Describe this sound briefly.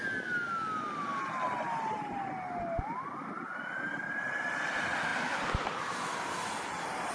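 Fire truck siren wailing over steady road traffic noise.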